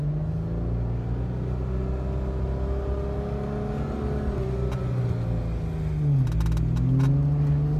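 4x4 engine running under load while driving over sand dunes, its revs slowly easing down, dropping sharply a little before six and a half seconds in, then climbing again, with a few short knocks at that moment.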